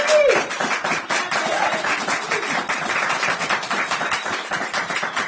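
Applause: many hands clapping in a dense, even patter, with a short vocal call near the start, slowly getting quieter toward the end.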